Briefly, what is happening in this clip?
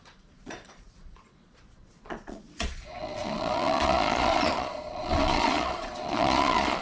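Portable sewing machine stitching a fabric cushion cover in bursts.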